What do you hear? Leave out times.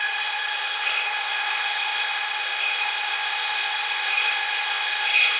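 Table saw with a dado blade stack running at a steady whine.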